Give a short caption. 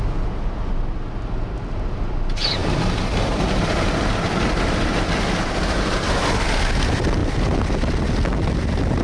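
Road and wind noise of a car driving at speed: a steady low rumble with rushing air.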